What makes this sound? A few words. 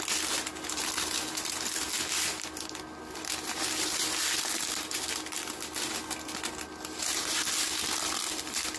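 plastic bag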